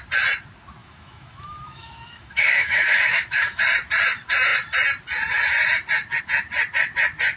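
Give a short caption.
Wild junglefowl calling.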